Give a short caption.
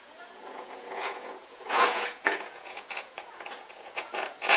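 Hands working a knitted hat on metal circular knitting needles: irregular light clicks and taps of the needles mixed with rustling of the yarn and knitted fabric.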